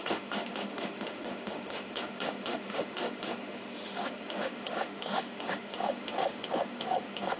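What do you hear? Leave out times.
Victorinox pocketknife blade stroked back and forth along a strop charged with grey polishing paste, honing the edge.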